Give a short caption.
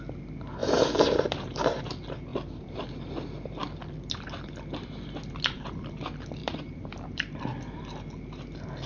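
Close-miked eating.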